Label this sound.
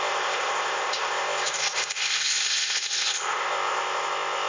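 machine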